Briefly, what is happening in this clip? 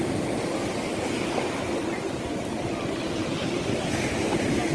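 Surf breaking on a pebble beach where a rain-swollen, muddy river runs into the sea: a steady rushing of churning waves.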